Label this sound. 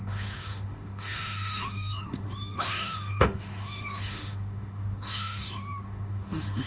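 kitten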